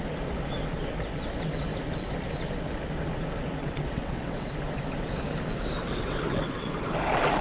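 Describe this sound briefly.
Mountain stream rushing over rocks: a steady rush of water.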